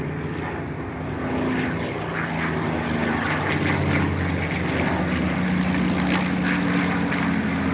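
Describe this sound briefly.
Piston engine and propeller of a single-engine WWII fighter in aerobatic flight overhead.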